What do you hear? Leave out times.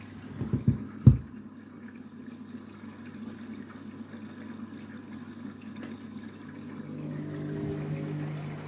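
Candy front-loading washing machine tumbling bedding during a rinse.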